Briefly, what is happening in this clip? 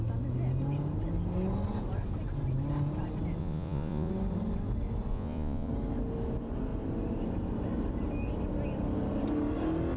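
Supercharged BMW M3 E92 V8 heard from inside the cabin, accelerating hard through the gears: the engine's pitch climbs and drops back at each of several upshifts.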